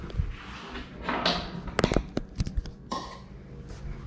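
Handling noises from hands and a small tool working on a deer mount: soft rubbing, then a quick run of light clicks and taps about two seconds in.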